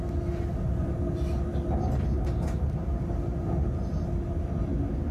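Bombardier Traxx electric locomotive running along the track, heard from the driver's cab: a steady low rumble with a constant hum and a few sharp clicks from the wheels on the rails.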